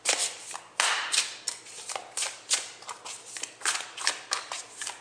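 Tarot cards being shuffled by hand, packets slid and slapped from hand to hand: quick, irregular card slaps and flutters, about three a second.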